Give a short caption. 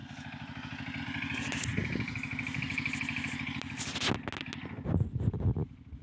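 A low, steady small-engine drone with scattered knocks and clicks.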